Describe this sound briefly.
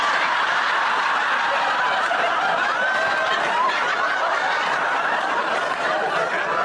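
Sitcom studio audience laughing: one long laugh from many people.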